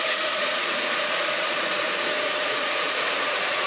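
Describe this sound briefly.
Small quadrotor drone in flight, its propellers giving a steady buzzing hum at a constant pitch over a broad hiss.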